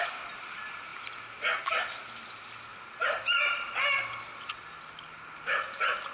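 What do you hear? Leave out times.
Beagles baying in short bursts from the brush, the cry of rabbit hounds trailing a rabbit's scent.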